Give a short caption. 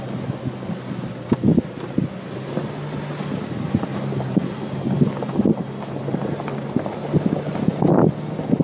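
Nissan Xterra SUV crawling over a rough, rocky dirt road, its engine a low steady hum.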